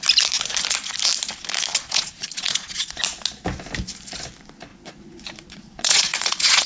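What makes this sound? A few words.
card pack wrapper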